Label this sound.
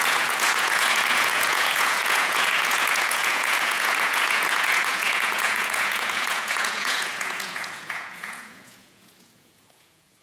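applause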